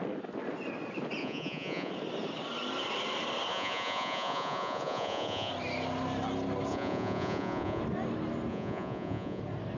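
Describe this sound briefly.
Two cars launching off the line in a quarter-mile drag race: a Chevrolet Camaro Z28's V8 and a 2006 Seat Leon FR TDi diesel accelerating hard, engine notes rising through the gears.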